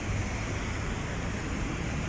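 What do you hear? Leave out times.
Steady city traffic noise from cars on the road beside the path, a low continuous rumble.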